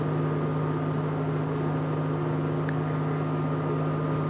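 Sonifer induction cooktop running turned up high to heat a pan: a steady, even hum with a clear pitch.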